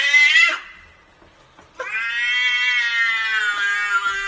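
Domestic cat meowing twice in long, drawn-out calls. The first rises in pitch and ends within the first second; the second, longer and held nearly steady, begins about two seconds in.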